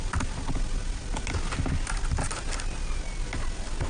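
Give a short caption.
Computer keyboard keystrokes, typed slowly and unevenly: a dozen or so separate clicks with pauses between them as a line of CSS is entered.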